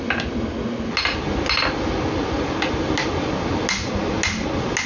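Hand hammer striking a glowing bar of hot axle steel on an anvil, about eight short blows at uneven spacing, while the square taper of a hardy hot-cut tool is dressed. A steady hiss from the gas forge runs underneath.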